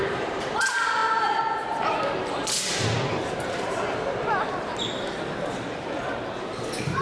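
Several thuds of feet stamping and landing on a carpeted competition floor during a wushu routine, the sharpest a little under three seconds in, over voices chattering in a large hall.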